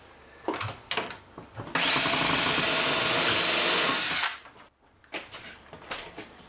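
Cordless drill running steadily for about two and a half seconds with a high whine, driving a self-drilling tek screw up into the bus's ceiling to fix an upper cabinet. A few light knocks come before it.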